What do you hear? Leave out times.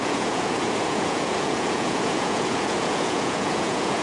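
Fast mountain river rushing steadily, an even, unbroken noise of turbulent water.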